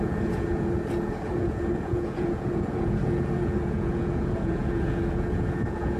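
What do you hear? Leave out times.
Heavy construction machinery running steadily.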